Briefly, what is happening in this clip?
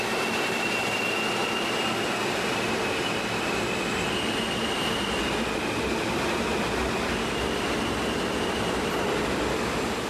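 R143 subway train running on the rails.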